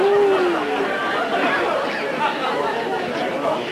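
Several voices talking over one another in a steady jumble of chatter.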